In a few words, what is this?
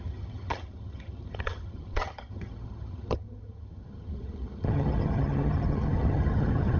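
car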